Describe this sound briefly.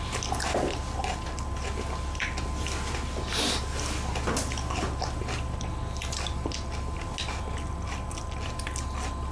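Biting and chewing the crisp wafer of a tiramisu World Cone ice cream cone: scattered short crunches with chewing in between.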